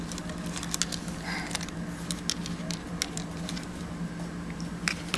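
Scattered light clicks and taps of plastic Breyer model horses and toy stable pieces being handled and moved on a surface, over a steady low hum.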